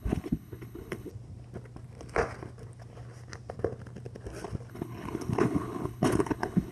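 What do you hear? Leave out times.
A parcel's packaging being opened by hand: scattered tearing, crinkling and rustling in short bursts with light clicks, separated by quiet gaps.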